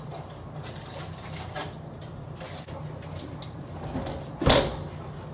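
Light metal clicks and taps of a cookie sheet and oven rack being handled in an electric oven, then one sharp, louder clank a little before the end.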